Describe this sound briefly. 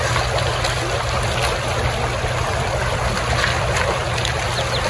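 Shallow river running over stones, a steady rushing wash of water, with a few faint clicks and splashes from paws and feet wading through the shallows.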